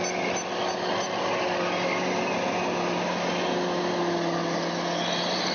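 Kubota DC-105X rice combine harvester running under load while cutting, its engine and threshing machinery droning steadily. A fast high ticking, about three a second, stops a little over a second in, and a high whine rises near the end.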